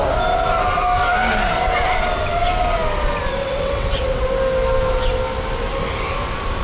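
Mini FPV racing quadcopter's motors and propellers whining steadily, the pitch sliding slowly down and then back up as the throttle changes.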